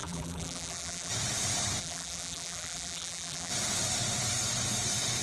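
Air-driven fiberglass chopper gun spraying chopped glass strands and resin into a boat hull mold: a loud, steady hiss of compressed air over a constant low hum, growing stronger about half a second in.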